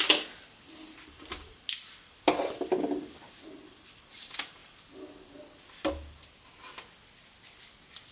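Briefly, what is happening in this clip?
Scattered clinks and drips as the wet knife is handled over a bowl of water.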